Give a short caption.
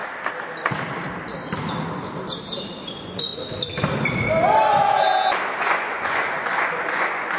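Live volleyball in a reverberant sports hall.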